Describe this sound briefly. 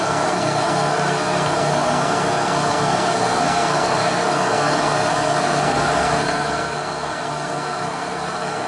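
Milling machine running with an end mill taking a light cut along the side of a small metal casting held in the vise.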